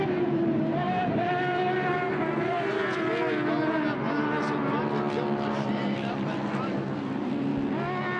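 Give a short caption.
Racing UTV engines running hard and revving up and down, their pitch rising and falling with the throttle.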